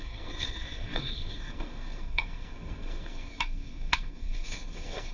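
Scattered light clicks and taps as a heated solid bamboo rod blank is knocked against a wooden straightening tool and the firebrick edge of the heater, over a low steady hum.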